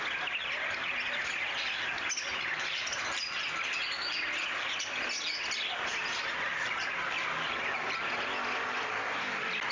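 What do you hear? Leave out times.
Caged budgerigars chattering and chirping together: a steady, dense din of many overlapping calls.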